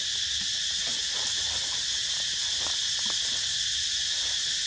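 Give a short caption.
Steady, high-pitched chorus of forest insects, unbroken throughout.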